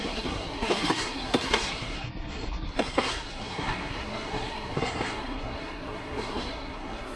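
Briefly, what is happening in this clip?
Koki container wagons of a long freight train rolling steadily past, their wheels clicking and knocking over the rail joints in a rapid, continuous clickety-clack.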